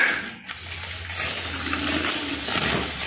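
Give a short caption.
Plastic bag crinkling and rustling as food is handled and taken out of it, with scattered sharp clicks.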